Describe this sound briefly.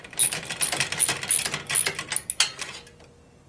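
Hand ratchet clicking in quick runs with short pauses, drawing up the exhaust pipe's flange nuts at the cylinder head a little at a time.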